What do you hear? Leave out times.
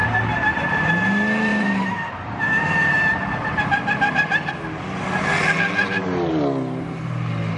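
Pickup truck engine revving hard during a burnout, its pitch rising and falling several times, with tires squealing against the pavement.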